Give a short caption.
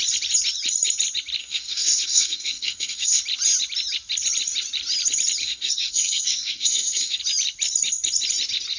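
Bird-luring call recording (suara pikat) of small birds: a dense, unbroken chatter of many high-pitched chirps, twitters and rapid ticking calls, played to attract small forest birds.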